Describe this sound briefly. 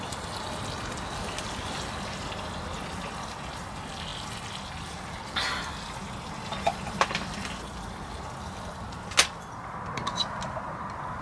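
Steady rain falling on a canvas tent, heard from inside.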